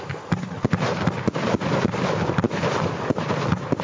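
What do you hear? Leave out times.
Ziegelstein by Vivid Pyrotechnics, a 120-shot, 30 mm F3 fan compound firework, firing continuously: a rapid, unbroken run of tube launches and bursts with no pauses.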